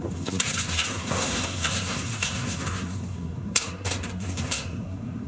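Paper crinkling and rustling as it is stuffed into the steel firebox of a Mill Scale 94-gallon offset smoker. A few sharp clinks and knocks follow about three seconds in. A steady low hum runs underneath.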